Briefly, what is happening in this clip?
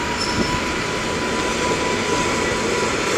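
Electric multiple unit pulling away from the platform, its traction motors whining in a slowly rising pitch as it gathers speed.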